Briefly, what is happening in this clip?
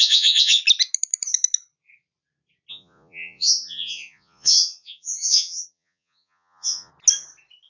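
Lovebird's ngekek: long runs of very rapid, high-pitched chattering notes.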